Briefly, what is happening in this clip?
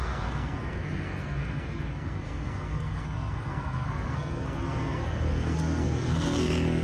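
City street traffic: a steady rumble of cars running past.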